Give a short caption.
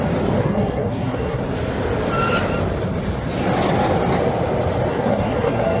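Double-stack intermodal freight train rolling past close by: a steady rumble and clatter of the well cars' steel wheels on the rails.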